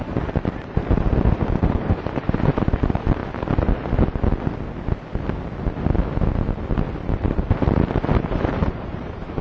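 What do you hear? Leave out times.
Wind buffeting the microphone: a loud, gusty rumble that rises and falls irregularly, strongest in the low range.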